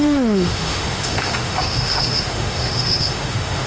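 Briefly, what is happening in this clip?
Insects chirping outdoors, a high-pitched trill in quick pulsed bursts that keep repeating.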